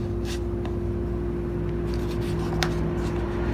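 Pages of a large hardcover book being turned by hand: paper rustling, with one sharp tap about two and a half seconds in, over a steady low hum.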